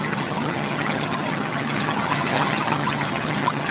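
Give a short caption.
A steady, even rushing noise like running water, with a few faint ticks scattered through it.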